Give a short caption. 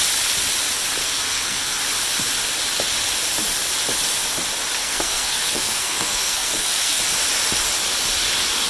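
Steady rushing hiss of a nearby waterfall, with a few faint footsteps on wooden steps.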